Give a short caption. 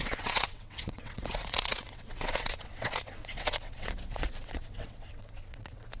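A cat chewing and crunching a small fish: irregular crunches and tearing bites follow one after another, over a low steady hum.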